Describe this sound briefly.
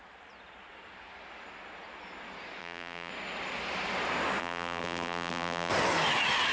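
Two Class 91-hauled InterCity 225 expresses passing at speed on an electrified main line, one after the other. Each begins as a rising rumble as it approaches and grows into a loud roar of wheels on rail. Each cuts off suddenly.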